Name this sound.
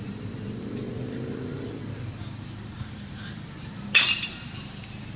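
baseball bat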